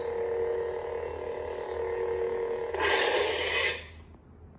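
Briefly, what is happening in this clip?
Neopixel lightsaber's sound board humming steadily.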